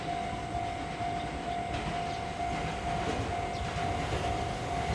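JR Central 313 series electric train approaching with a low rumble. Over it, a warning bell tone repeats steadily about twice a second.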